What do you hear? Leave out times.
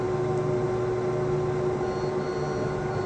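Steady electrical hum of background equipment, holding a few fixed tones at an even level with no other sound.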